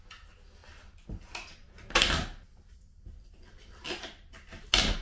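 Short knocks and scrapes from hands working on a freshly laid tile floor, several in all, the two loudest about two and four and a half seconds in.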